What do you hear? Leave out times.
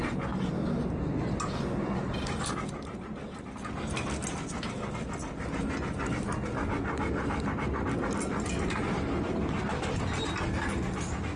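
Long-coated German Shepherd panting steadily after running alongside a bicycle.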